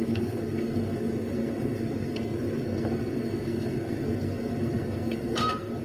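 Wooden spatula stirring a vegetable stir-fry in a wok, with faint scrapes and taps and two sharper knocks near the end, the first with a short ringing tone, over a steady low hum of kitchen machinery.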